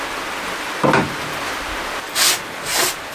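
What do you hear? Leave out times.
Cloth wiping the bare painted metal floor of a van.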